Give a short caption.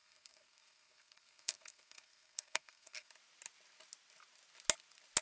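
A screwdriver prying along the ultrasonically welded plastic seam of a laptop battery case: faint, irregular clicks and small cracks as the plastic gives.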